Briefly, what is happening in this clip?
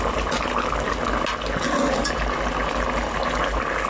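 Chicken pieces cooking in gravy in a pot, bubbling and sizzling, with scattered pops and clicks.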